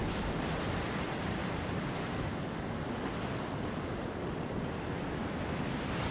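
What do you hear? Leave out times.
Loud, steady rush of big whitewater rapids at high flow, about 8,000 cfs, crashing close around a kayak and heard through an action camera's microphone.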